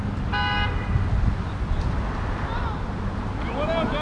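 A short car horn toot about half a second in, over a steady low rumble of wind on the microphone.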